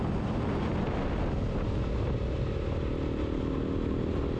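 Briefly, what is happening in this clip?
Wind rushing over the microphone on a moving motorcycle.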